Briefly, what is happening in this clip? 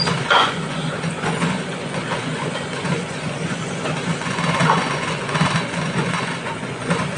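Noodles being stir-fried in a nonstick frying pan on an induction cooker: a tongs-type utensil clicks and scrapes against the pan over a faint hiss and a steady low hum.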